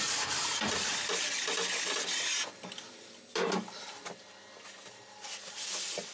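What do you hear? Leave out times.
Surface plate being lapped with abrasive: steel pushed back and forth over the plate in quick strokes, a continuous gritty scraping rub.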